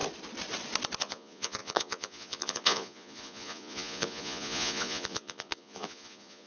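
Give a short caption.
Irregular metallic clicks and knocks, with a few sharper strikes, as a parking brake cable end is knocked and worked loose from its rusted steel bracket. Scraping and rattling come between the knocks as the cable end is twisted free.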